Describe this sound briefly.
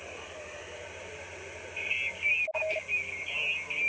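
Ham radio transceiver speaker receiving a weak station's voice reply through static.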